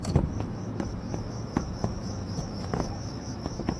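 Crickets chirping in a steady, quick pulse, with a few light knocks scattered through it.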